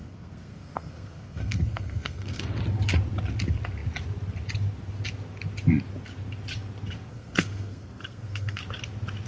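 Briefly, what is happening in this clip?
An animal moving over leaf litter and twigs at a woodland wallow: scattered soft clicks and snaps over a steady low hum.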